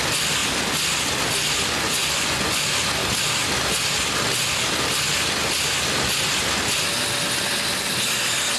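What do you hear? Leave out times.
Sheet-fed currency printing press running, a steady mechanical clatter and hiss as sheets of $100 notes feed through and stack.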